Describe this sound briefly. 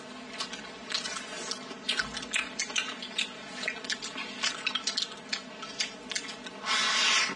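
Close-up mukbang eating sounds: chopsticks and mouths on rice and braised chicken, with lots of small wet chewing and lip-smacking clicks.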